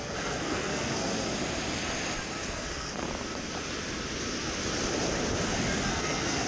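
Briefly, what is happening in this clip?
Surf breaking and washing up on a sandy beach, a steady rushing wash with wind buffeting the microphone.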